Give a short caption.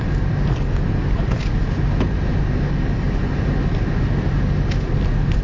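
Car driving, with a steady engine hum and road noise.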